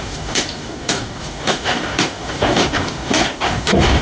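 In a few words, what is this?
clock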